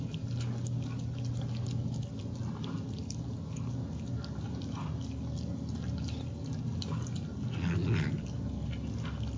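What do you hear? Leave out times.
Cat eating wet food chunks in gravy: rapid wet licking, smacking and chewing clicks.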